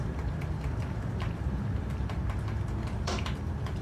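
Light irregular taps of a paintbrush being flicked to splatter watered-down orange acrylic paint, with one sharper tap a little over three seconds in, over a low steady background hum.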